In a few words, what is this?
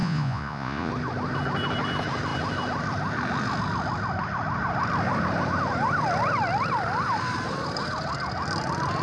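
motorcycles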